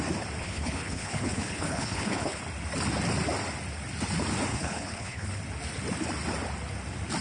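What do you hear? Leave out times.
Wind buffeting the microphone in uneven low gusts over the steady wash of small river waves lapping at a sandy shore.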